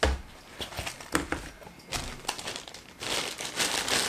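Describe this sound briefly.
Plastic packaging bag crinkling as a camera lens is unwrapped.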